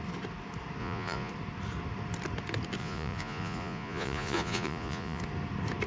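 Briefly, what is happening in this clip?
Oil frying in an aluminium pressure-cooker pot over a fire: a steady low rush with scattered sharp pops and clicks.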